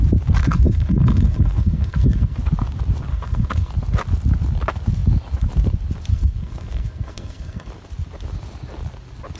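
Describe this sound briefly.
Two horses walking, their hooves clip-clopping on a gravel track, the steps growing softer and sparser as they move onto grass.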